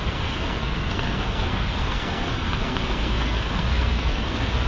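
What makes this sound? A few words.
rain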